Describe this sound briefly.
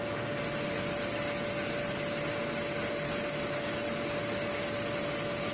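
16A20F3 CNC lathe machining a metal roller under flood coolant: the spindle and chuck running steadily with a constant hum and the hiss of coolant spray.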